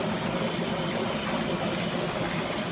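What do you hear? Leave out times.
Steady rush of a kitchen faucet running hot water into a pot of dry ice, with the dry ice bubbling in the water as it sublimates.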